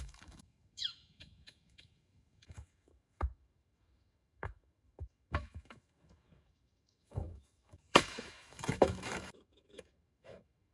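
Scattered knocks and clatters of rocks and cut wooden poles being handled and set in place, with a longer, louder wooden clatter about eight seconds in.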